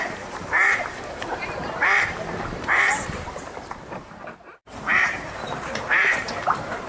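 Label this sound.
duck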